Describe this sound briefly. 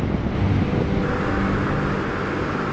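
Fast mountain river rushing below a suspension footbridge, a steady loud roar of water with wind noise on the microphone.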